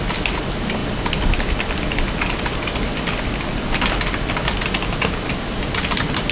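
Typing on a computer keyboard: a run of quick, uneven key clicks as a line of code is entered.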